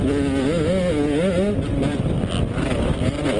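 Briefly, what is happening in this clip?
Yamaha YZ125 single-cylinder two-stroke motocross engine heard from on board during a race, its pitch swinging up and down again and again as the rider opens and closes the throttle and shifts through the corners and straights.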